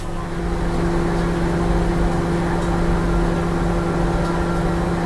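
JAC microwave oven switched on and running with a steady hum, heating a damp sock to dry it out.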